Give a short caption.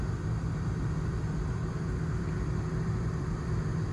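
Steady cabin noise inside an Airbus A220 airliner in flight: its Pratt & Whitney geared turbofans hum under rushing airflow.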